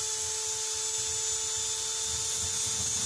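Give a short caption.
A high-speed power tool spins up and runs steadily.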